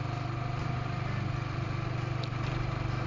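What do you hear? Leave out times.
Motorcycle engine running steadily at low road speed, heard from the rider's seat.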